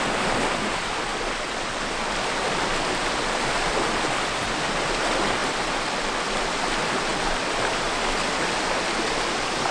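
Mountain creek rushing over rocks in small rapids: a steady, even hiss of running water.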